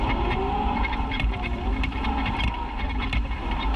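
Side-by-side UTV engine running under changing throttle on a bumpy dirt trail, its pitch rising and falling, with scattered sharp knocks and rattles from the ride.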